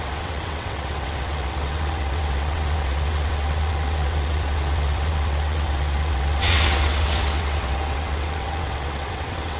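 JR Shikoku 2000 series diesel railcar idling at a standstill, a steady low engine rumble. About six and a half seconds in, compressed air hisses out in a short double burst from the train's air system.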